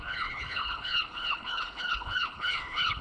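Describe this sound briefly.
A flock of birds calling: many short calls overlap continuously, faint, with a low rumble underneath.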